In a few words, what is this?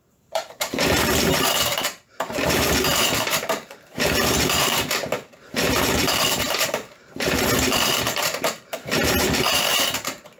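pull starter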